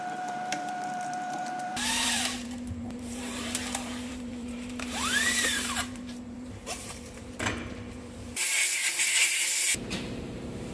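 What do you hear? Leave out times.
Metal lathe running with a steady machine hum and occasional clinks of metal.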